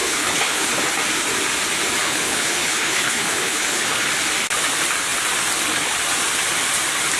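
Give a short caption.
Waterfall's steady rush of falling water, a constant even hiss with no let-up.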